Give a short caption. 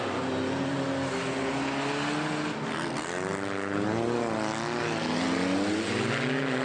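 Several race car engines revving together, each one's pitch climbing and dropping again and again as the cars accelerate out of the turns and slow into them.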